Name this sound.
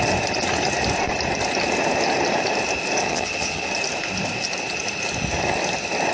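frying pan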